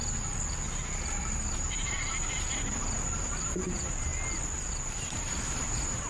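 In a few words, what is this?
lamb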